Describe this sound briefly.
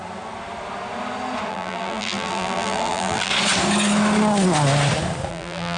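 Rally cars on a special stage.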